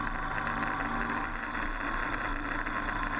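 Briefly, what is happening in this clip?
Motorcycle engine running under way on the road, mixed with steady wind rush.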